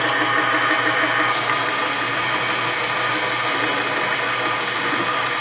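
Mini lathe running under power feed, its motor and gear train giving a steady whine while a carbide turning insert cuts a 1018 steel bar.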